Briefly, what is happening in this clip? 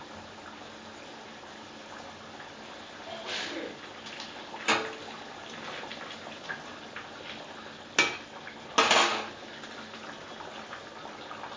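Curry gravy simmering in an aluminium kadai with a steady bubbling hiss. Fried fish pieces go in one by one, with several sharp metal clinks and clatters against the pan and plate, some in quick pairs.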